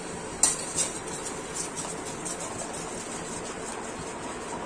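A metal spoon clinking and scraping against a steel plate and saucepan as cornflour slurry is scraped into milk. A sharp clink comes about half a second in, another soon after, then lighter taps and scrapes.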